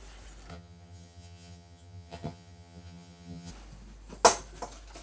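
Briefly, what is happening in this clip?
Scattered clicks and knocks of small objects being handled and set down on a desk.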